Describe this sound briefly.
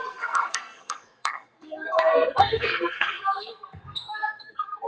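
Indoor volleyball rally in a gymnasium: sharp smacks of the ball being played and players shouting.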